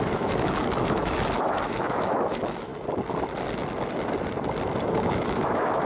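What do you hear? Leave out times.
Wind buffeting the microphone of a bicycle-mounted camera while riding along a road, with tyre and road noise and frequent short knocks and rattles from the bike.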